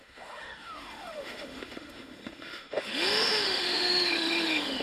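Twin electric ducted fans of an Arrows RC MiG-29 model jet at low throttle, their whine gliding up and down as it taxis. About three seconds in, the throttle comes up and the fans give a loud, steady high whine that slowly sags in pitch.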